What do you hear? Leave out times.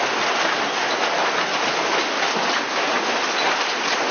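Heavy hailstorm downpour of rain and hail pelting down, a steady dense hiss thick with small hits.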